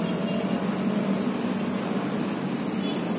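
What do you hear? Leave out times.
Steady road-traffic noise from cars and motorcycles passing.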